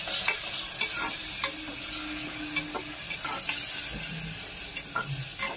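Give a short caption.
Spiced onion-tomato masala sizzling in hot oil in an aluminium pressure cooker while a spoon stirs it.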